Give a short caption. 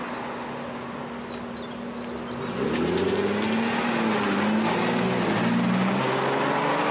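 Aston Martin DB9's 5.9-litre V12 being driven along an open road, heard from the roadside over a steady noisy hiss.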